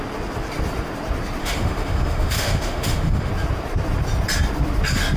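A colored pencil scratching across paper in short shading strokes, heard as several brief scratchy rasps from about one and a half seconds in, over a steady low rumble.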